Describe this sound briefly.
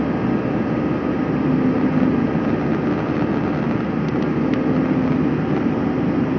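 Airliner jet engines and airflow heard from inside the passenger cabin during the climb after takeoff.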